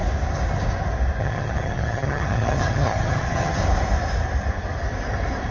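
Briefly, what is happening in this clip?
Freight train flatcars loaded with containers rolling steadily past: a continuous low rumble and rattle of steel wheels on rail, with a few faint clicks.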